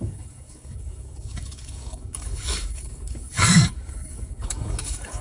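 Low engine and road rumble heard from inside a slowly moving car's cabin, with one short louder noise a little under four seconds in.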